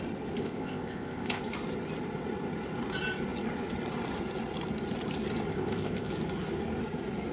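Water at a rolling boil in a steel pot over a gas burner, a steady low rumble, with scattered light clicks and clinks as cauliflower florets tumble in and a wire strainer stirs them against the pot.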